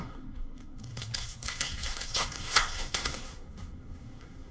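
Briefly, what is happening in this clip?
Cardboard and foil pack wrappers being torn open and crinkled as Upper Deck hockey card blaster boxes and packs are opened by hand, in irregular sharp rips and rustles.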